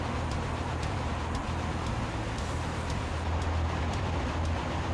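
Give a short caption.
Steady rush of fast river water, with a strong low rumble under it.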